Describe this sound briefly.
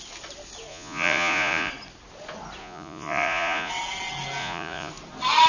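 Goats bleating.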